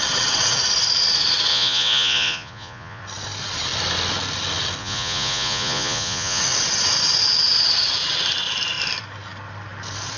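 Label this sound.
wood lathe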